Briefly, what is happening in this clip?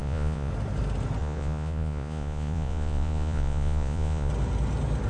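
Steady drone of a semi truck cruising at highway speed, heard inside the cab: low engine rumble with tyre noise on wet pavement.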